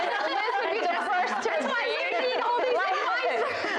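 Speech: several voices talking over one another, with no clear single speaker.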